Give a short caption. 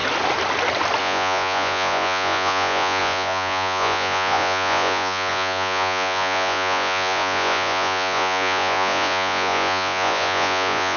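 River water flowing, a steady rush that holds even throughout.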